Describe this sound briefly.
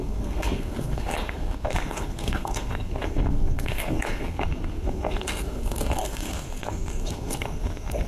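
Close-miked biting and chewing of crusty crumb-coated bread buns: the crisp crust crunches and crackles with each bite.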